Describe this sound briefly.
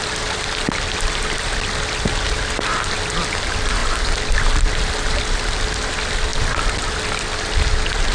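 Steady rain falling on open water.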